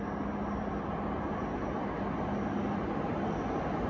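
Tohoku Shinkansen train approaching along the platform: a steady running noise with a low hum, slowly growing louder.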